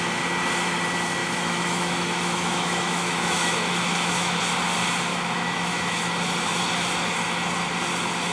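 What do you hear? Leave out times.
New Holland CR9.90 combine harvester running under load while cutting wheat.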